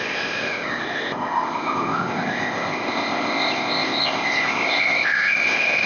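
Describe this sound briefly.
Electric motor and gear drive of an Axial SCX6 1/6-scale RC rock crawler whining steadily as it climbs over rock, with a couple of sharp knocks from the tyres and chassis on the stone.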